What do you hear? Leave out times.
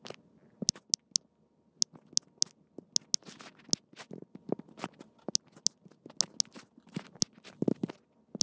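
Quick, irregular clicks of typing and tapping on a smartphone's on-screen keyboard, in runs with short pauses, with a few soft low thumps between.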